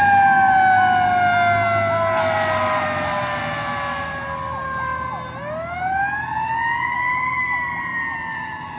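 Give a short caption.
Fire engine siren wailing over the truck's engine rumble.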